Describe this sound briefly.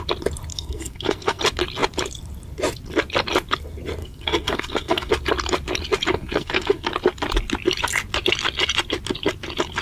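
Close-miked ASMR eating: chewing and crunching of spicy seafood and noodles, including octopus, as a dense run of quick mouth clicks.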